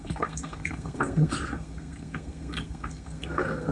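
Kitten suckling milk from a nursing bottle: faint, irregular sucking and smacking clicks, a few each second.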